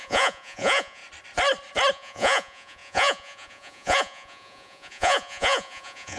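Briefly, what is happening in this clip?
Finnish Spitz barking at a pine marten.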